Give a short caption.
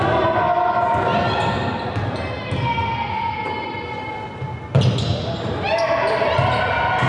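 Indoor basketball game in a large echoing hall: many voices shouting and chanting almost without pause over the thuds of a basketball bouncing on a wooden court.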